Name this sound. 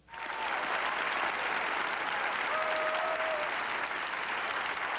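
crowd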